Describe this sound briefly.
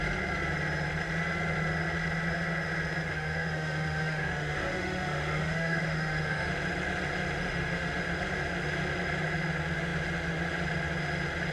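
Drone's electric motors and propellers humming steadily, heard through the camera it carries, the pitch drifting slightly as it manoeuvres.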